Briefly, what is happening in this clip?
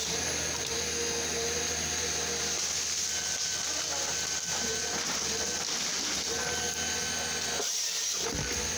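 Komatsu 901XC harvester's diesel engine and hydraulics running steadily with a constant whine while the C93 harvester head is moved.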